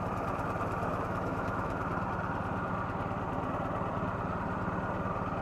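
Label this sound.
boat motor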